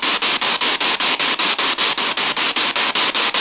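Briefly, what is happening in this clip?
Ghost-box radio scanning through stations.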